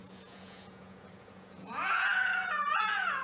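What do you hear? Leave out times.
A caged cat yowling.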